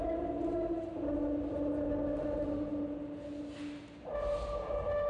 Inside the documenta hall during the documenta 13.
The sound of a video installation by Nalini Malani.
soundmap d - social ambiences, art places and topographic field recordings
Kassel, Germany, 13 September, ~16:00